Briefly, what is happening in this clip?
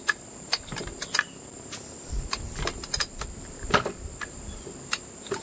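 Steady high trilling of crickets throughout.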